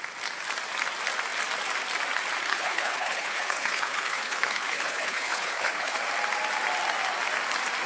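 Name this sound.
applause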